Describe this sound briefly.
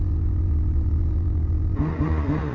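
Ski-Doo snowmobile engine.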